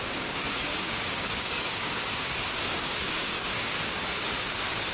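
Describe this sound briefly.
Partly ice-bound mountain waterfall, a steady rush of falling water.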